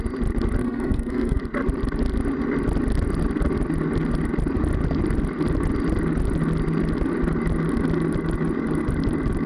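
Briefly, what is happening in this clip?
Bicycle riding off and rolling along a paved path, heard through a handlebar-mounted camera.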